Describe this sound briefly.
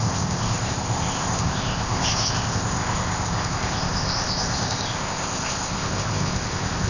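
Male cicadas singing.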